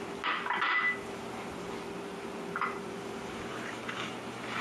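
Kitchenware clinking: a sharp click about half a second in, then a short clatter ending in one ringing clink of glass or metal about a second in, and a small tick near three seconds. A steady low hum and hiss runs underneath.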